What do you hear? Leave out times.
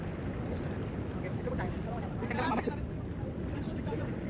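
Steady wind noise on the microphone over the wash of surf, with faint voices now and then.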